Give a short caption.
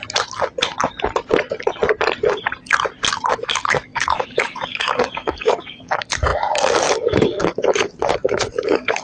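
Close-miked chewing of golgappa: crisp fried puri shells crunching and crackling in the mouth, with wet squishing from the fillings.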